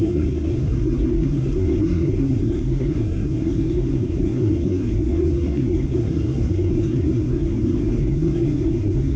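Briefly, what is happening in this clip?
Steady, loud cabin noise of a Boeing 737-800 in flight, the rumble of its CFM56 engines and the rush of air along the fuselage. A few brief high-pitched calls rise above it.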